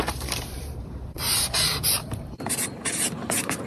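Sheets of printer paper being handled and rustled, then a marker scratching across paper as words are written.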